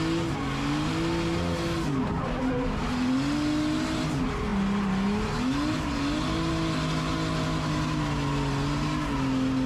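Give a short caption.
A race-prepared BMW E30 drift car, heard from inside its cabin.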